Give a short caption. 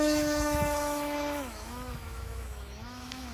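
Home-built radio-controlled model aeroplane's motor and propeller buzzing.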